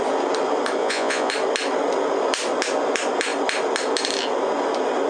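Hand hammer striking a white-hot billet of spring steel on an anvil: a quick, irregular series of ringing strikes, about three a second, over a steady rushing noise. They are hammer blows of a forge-weld, trying to join two pieces of the billet back together at welding heat.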